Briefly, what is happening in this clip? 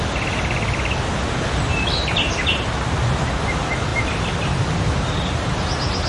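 Small birds singing in short, scattered chirps and trills over the steady hiss of wind rustling through leaves, with a low wind rumble underneath.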